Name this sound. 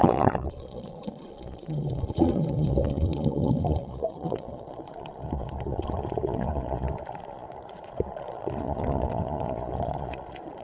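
water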